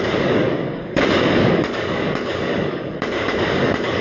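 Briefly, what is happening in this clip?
Gunshots echoing in an indoor shooting range.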